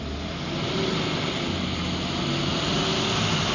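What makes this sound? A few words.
truck engine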